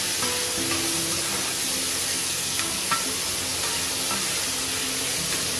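Shredded meat sizzling steadily as it is stir-fried with a metal spatula on a wide, hot iron pan, with a few short scrapes and clicks of the spatula against the pan.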